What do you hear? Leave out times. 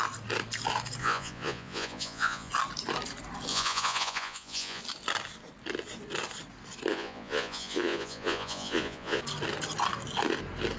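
Hard clear ice discs being bitten and chewed up close: a rapid, continuous run of sharp crunches and cracks.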